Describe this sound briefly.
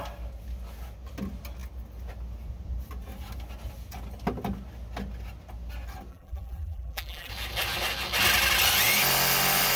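Cordless power saw cutting through the old suspension bushing by the axle, a slow cut that leaves the owner thinking he needs a better blade.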